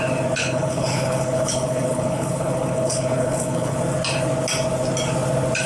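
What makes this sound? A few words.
pressure cooker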